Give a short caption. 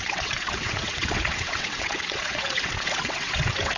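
Small garden-pond fountain jet splashing back into the pond: a steady trickle and patter of water drops landing on the surface.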